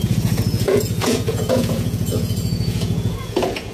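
A small engine running with a rapid, even pulsing beat that fades out about three and a half seconds in, with a few sharp knocks along the way, the first two about a second in being the loudest.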